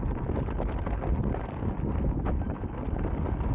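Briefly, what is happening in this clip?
Electric unicycle tyre rolling over loose gravel, with irregular crunches and stones clicking, under a low wind rumble on the microphone.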